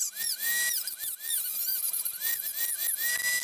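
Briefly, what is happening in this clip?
Handheld high-speed rotary tool with a cut-off disc cutting a hole in a PLA 3D-printed part: a high whine whose pitch sags each time the disc bites into the plastic and climbs back as it is eased off.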